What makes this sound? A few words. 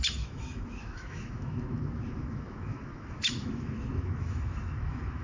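woodpecker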